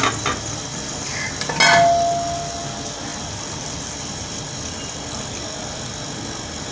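A few light scrapes of a spatula in a kadhai of chicken, then a sharp clink that rings briefly about one and a half seconds in, the loudest sound. After that, water pouring into the hot pan with a faint steady sizzle.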